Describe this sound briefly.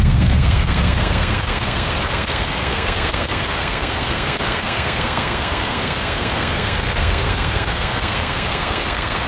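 Steady rain.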